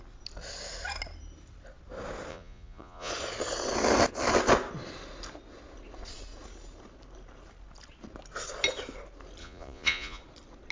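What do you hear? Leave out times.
A person slurping and chewing soupy instant noodles, with a fork and a ceramic spoon clinking against a glass bowl.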